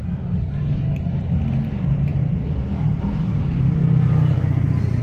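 A motor vehicle's engine running with a low, steady hum, growing louder from about three and a half seconds in.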